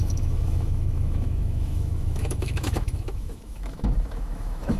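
Steady low rumble of a car idling, heard from inside the cabin, with a few light clicks about two and a half to three seconds in and a short thump about four seconds in.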